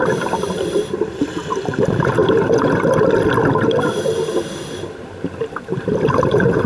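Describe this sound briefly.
A scuba diver breathing through a regulator underwater.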